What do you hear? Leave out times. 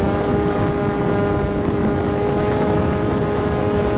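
Electric RC plane's brushless outrunner motor and propeller whining on a landing approach, with wind rushing over the microphone.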